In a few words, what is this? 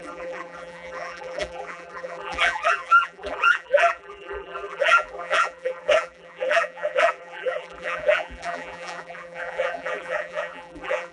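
dog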